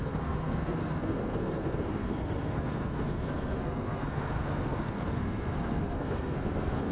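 Motorcycle cruising steadily at expressway speed: heavy wind and road noise with the engine's steady drone underneath, rising and falling slightly.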